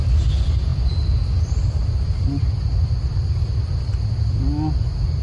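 Insects chirring steadily at a high pitch over a low rumble, with two faint short calls about two and a half and four and a half seconds in.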